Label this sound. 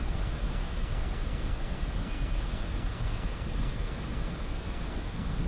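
river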